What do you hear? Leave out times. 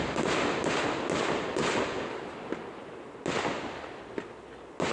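Aerial firework shells bursting in quick succession, each sharp bang trailing off in echo. The bangs come thick and fast for most of the time.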